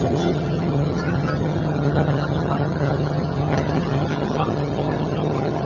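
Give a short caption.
Steady engine and road noise inside the cabin of a moving tour bus, with indistinct voices over it.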